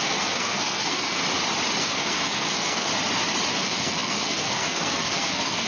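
Steady rushing of the Bregalnica river in flood, its water running high and fast after heavy rain, heard as an even, unbroken noise.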